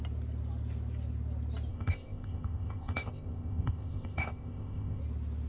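Cast-iron lock paddle gear being wound with a windlass: the ratchet's pawl gives sharp metallic clinks about a second apart, over a steady low hum.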